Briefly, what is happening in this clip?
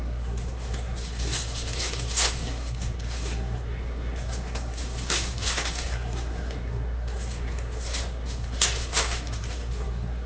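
Foil trading-card packs being torn open and the cards handled: scattered crinkles, rustles and clicks, some sharper than others, over a steady low hum.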